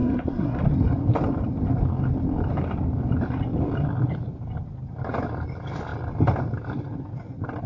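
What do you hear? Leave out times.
Alpine coaster sled running fast down its steel tube track, a dense low noise broken by frequent sharp knocks and clatters.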